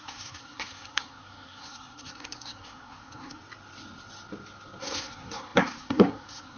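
Handling of a disassembled hair clipper's plastic housing: faint small plastic clicks and taps, then two louder knocks about five and a half seconds in and a short rustle near the end.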